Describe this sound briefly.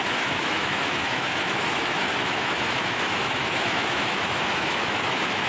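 Heavy downpour falling steadily: a dense, even hiss of rain on the surfaces around, unchanging throughout.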